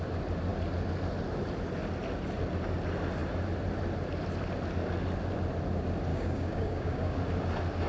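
A motorboat's engine running steadily with a low hum, under a constant rush of wind and water.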